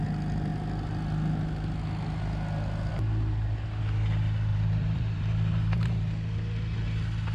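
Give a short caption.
Farmall 140 tractor's four-cylinder engine running steadily under load as it pulls a single-bottom plow through the soil.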